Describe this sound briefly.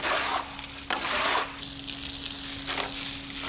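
Water rushing out of a just-unplugged underground drain pipe into a muddy ditch.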